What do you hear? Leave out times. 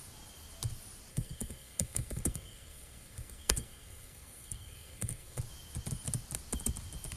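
Computer keyboard typing: irregular keystroke clicks in short runs with brief pauses between them.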